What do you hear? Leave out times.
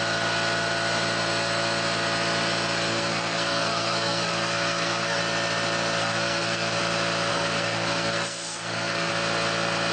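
Plasma cutter with an S45 torch cutting quarter-inch plate: a steady hiss of the arc and air jet over a humming drone.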